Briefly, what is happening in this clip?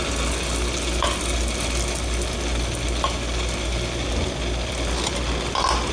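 Sugar syrup boiling in a nonstick pan while it is cooked down to one-string consistency, with a steady bubbling sizzle.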